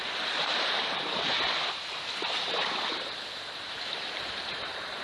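Surf washing on the beach, mixed with wind on the microphone, swelling and easing a few times.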